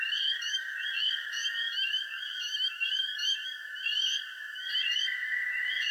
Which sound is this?
Sound effects > Animals
Spring Night Frogs (loop)
Spring peepers and American toads going crazy at night in the spring, recorded with Clippy EM272s and a Zoom H1n near a creek in the Ozarks. Loops seamlessly.
spring, nature, zoom, night, nighttime, loop, ambient, toad, frogs, american, em272, field-recording, peepers, chorus, h1n